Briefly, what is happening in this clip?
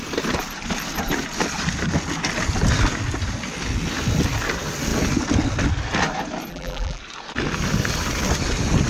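Mountain bike riding fast down a dirt bike-park trail, heard from a chest-mounted camera: wind buffeting the microphone over a steady rumble of tyres on dirt, with frequent knocks and rattles from the bike over rough ground.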